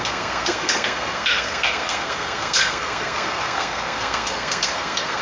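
Irregular sharp metallic clicks of a torque wrench and socket as nuts on a Volkswagen engine case are tightened, over a steady background hiss.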